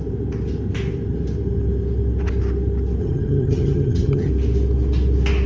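Steady low rumble with a faint hum running through it, and a few light knocks scattered over it.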